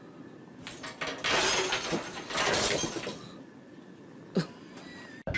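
A loud clattering crash of something falling over, with two main impacts over about two seconds, followed by one short knock a second or so later.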